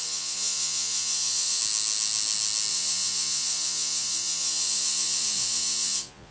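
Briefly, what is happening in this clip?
Coil tattoo machine buzzing steadily in use on skin.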